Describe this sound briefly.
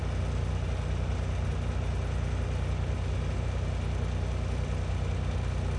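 Heavy diesel truck engine idling steadily, a deep even drone that does not change.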